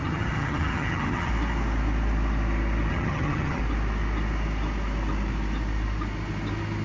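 The boat Franek Zubrzycki's engine running steadily as it motors through the harbour. A nearby excavator's engine runs at the same time and largely drowns it out.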